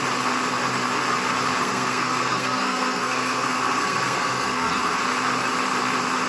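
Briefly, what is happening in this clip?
Mondial countertop blender running steadily, its motor and blades blending leaves, garlic and ginger with water into a liquid.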